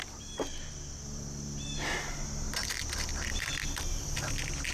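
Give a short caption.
Benjamin 392S multi-pump air rifle being pumped up.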